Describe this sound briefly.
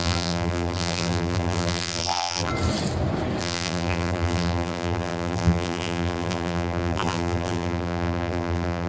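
Hands working salad ingredients on a china plate.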